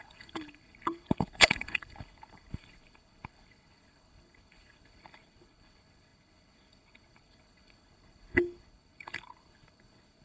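Water splashing and knocking against a GoPro's waterproof housing as it comes up from under water to the surface. There is a quick cluster of sharp knocks in the first two seconds, a quiet stretch of faint water, then two more knocks near the end.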